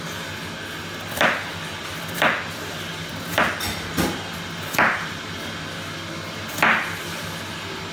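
Chef's knife chopping peeled potatoes on a bamboo cutting board: about six separate sharp chops at uneven intervals of roughly a second, the last the loudest, over a low steady hum.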